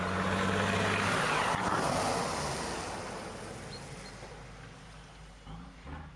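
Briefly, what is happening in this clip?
Nissan Patrol 4x4 engine driving past, its pitch stepping up as it accelerates.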